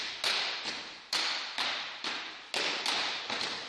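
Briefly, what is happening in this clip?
Plastic training swords clacking against each other and against the fighters' armour in a fast exchange of blows.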